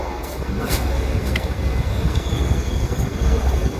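City street background: a steady low rumble of traffic, with a few short sharp clicks and a faint high thin tone in the second half.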